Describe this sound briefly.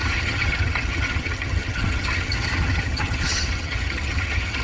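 Mountain bike rolling over a rocky dirt trail: tyre noise on gravel under a changing low rumble, with scattered sharp knocks and rattles as the bike hits bumps and stones.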